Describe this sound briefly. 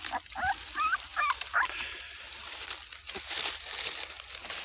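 Newborn Bully Kutta puppies whimpering, with many short, high squeaky cries in quick succession and a rustle of dry-leaf bedding as they are handled.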